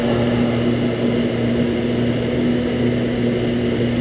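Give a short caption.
Go-kart heard from its own seat while being driven around a track: a steady motor drone with a few unchanging low tones, under wind and tyre noise.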